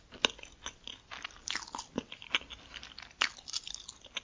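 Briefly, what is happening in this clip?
Close-miked eating of moist dark chocolate cake in chocolate sauce: sticky, wet chewing with many sharp mouth clicks, and a metal fork cutting pieces from the cake now and then.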